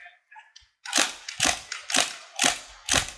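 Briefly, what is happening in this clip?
Northeast Sten MKV gas blowback airsoft replica firing.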